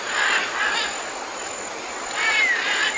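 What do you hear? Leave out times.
Several birds calling together: short up-and-down chirps, buzzy trills and clear whistled notes.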